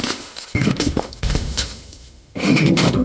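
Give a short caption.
Glass bottles smashing on a tiled floor.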